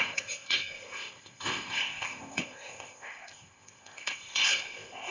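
Kitchen knife cutting a soft steamed semolina cake on a stainless-steel plate: a few sharp clicks of the blade against the steel plate, with short scraping sounds between them.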